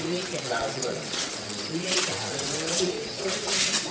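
A dove cooing, with a group of people talking and greeting one another close by.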